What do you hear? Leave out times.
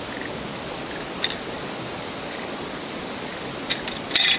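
Steady outdoor background hiss with faint chirps.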